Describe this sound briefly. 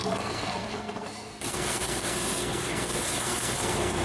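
Tap water running into a steel sink as radishes are rinsed.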